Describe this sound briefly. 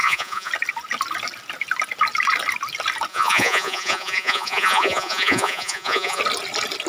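Spring water running from a spout into a brim-full plastic drum, trickling and splashing into the water below. A hand cupped in the falling stream breaks it up.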